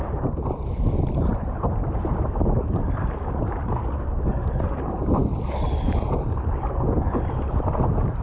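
Wind buffeting the microphone over water splashing and slapping against the hull of a plastic Epic V7 surfski paddled hard through choppy water. Higher hissing spray about half a second in and again around five and a half seconds in.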